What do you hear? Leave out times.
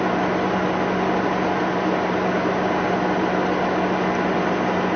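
Microwave oven running with a steady hum.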